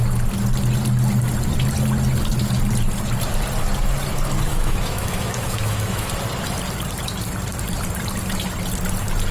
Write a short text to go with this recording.
A recording made of a fountain trickling water. Recorded with a Zoom H4n.